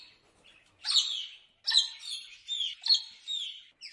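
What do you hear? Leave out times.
Several birds chirping and calling, many short whistled notes that rise and fall in pitch.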